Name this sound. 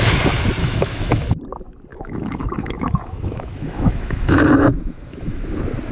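water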